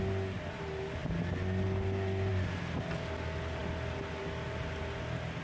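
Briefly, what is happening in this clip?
Motorboat engine running steadily at a low, even pitch, with water noise behind it.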